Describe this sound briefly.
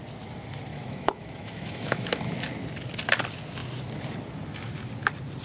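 Damp sandy mix being squeezed and crumbled by hand into a plastic tub, a gritty rustle of falling grains with scattered sharp snaps as clumps break.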